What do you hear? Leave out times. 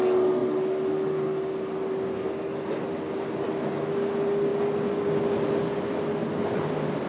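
Outboard-powered boats running at speed through choppy inlet water.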